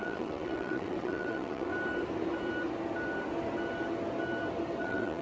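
John Deere grapple skidder's back-up alarm beeping about twice a second over the steady running of its diesel engine, as the machine moves in reverse with logs in its grapple.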